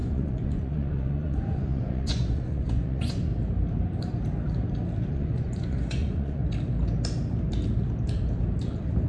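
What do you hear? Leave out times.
Close-up eating sounds: crisp, irregular crunches and wet mouth clicks from biting and chewing slices of raw green mango, over a steady low hum.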